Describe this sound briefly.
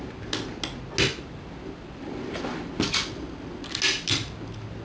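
Irregular clicks and light rattles of Lego plastic pieces being handled and pressed together on a toy train as wires are tucked into it, coming in short spells with pauses between.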